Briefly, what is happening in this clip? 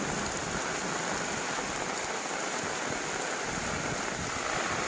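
Heavy downpour falling steadily.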